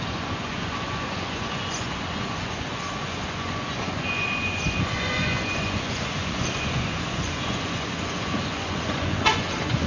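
Steady running noise of a moving vehicle heard from inside, with a faint short beep repeating about every half second. A brief higher-pitched tone sounds around the middle, and a sharp click comes near the end.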